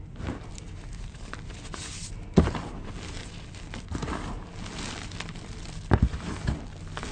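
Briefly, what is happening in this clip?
Hands squeezing, pressing and crumbling loose dyed gym chalk powder: a run of soft crunching, crackling swishes with a few sharp clicks.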